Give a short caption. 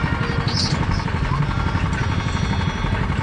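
A small motor-vehicle engine idling, a steady low rumble with a fast uneven pulse.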